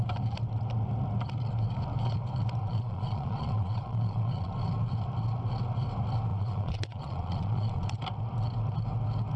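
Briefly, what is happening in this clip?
Steady rumble of a bicycle ride picked up by a camera mounted on the bike: road vibration and air rushing past the microphone, with a few sharp knocks from bumps in the lane.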